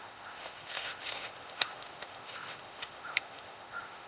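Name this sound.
outdoor ambience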